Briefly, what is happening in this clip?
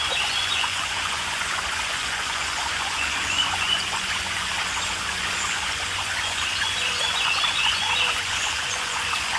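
Steady running water, like a stream.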